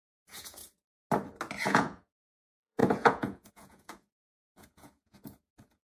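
Kapton tape being pulled off its roll and pressed around a stack of tin cans: two loud rasping pulls about a second and a half apart, followed by a few light clicks and taps as the cans are handled.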